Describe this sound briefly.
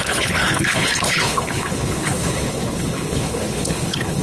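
Water lapping against a small wooden outrigger boat over a low steady rumble.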